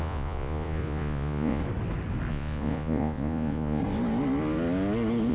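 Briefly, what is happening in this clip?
Motocross bike engine heard close up from the bike itself, revving hard: its pitch climbs again and again and drops back as the rider accelerates and changes gear, with a steady rumble underneath.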